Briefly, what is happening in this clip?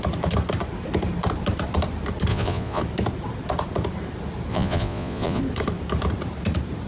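Typing on a MacBook laptop keyboard.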